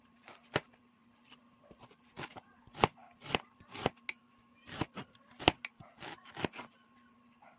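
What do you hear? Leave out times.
Cleaver-style knife chopping fresh ginger root on a plastic cutting board.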